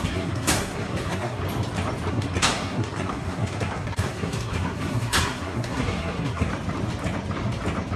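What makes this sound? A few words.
stationary engine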